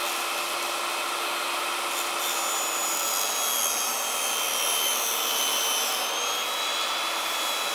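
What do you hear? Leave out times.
Portable jobsite table saw running and ripping a cedar strip lengthwise to width, a steady motor whine with blade noise.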